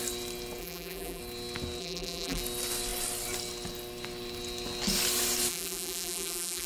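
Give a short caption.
English muffins and melted butter sizzling on a hot Vevor electric flat-top griddle as the muffins are laid down one at a time.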